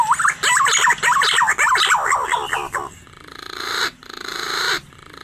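Green pigeon (punai) call from a bird-lure recording: a run of quick, wavering fluty whistles lasting about three seconds, then three rising raspy swells.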